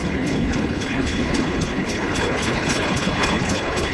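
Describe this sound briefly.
Container freight train's wagons rolling steadily past: a continuous rumble of steel wheels on rail, with faint clicks over rail joints and a thin high whine from the wheels running through it.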